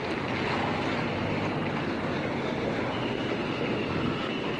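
City street traffic: a steady wash of cars driving past, engines and tyres on the road, with a faint thin high tone joining in about three seconds in.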